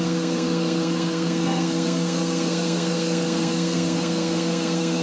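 Atlas Copco GA160 rotary screw air compressor running at about 8 bar outlet pressure: a steady, even hum of several held tones over machine noise. Its controller switches from load to unload here without an audible change, on a unit whose owner says its load/unload settings are wrong and pressure recovers too slowly.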